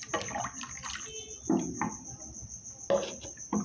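Homemade lemon disinfectant splashing and dripping as a plastic container is rinsed and emptied into a plastic mixing bowl, with a few sharp knocks about a second apart. A cricket trills steadily behind it.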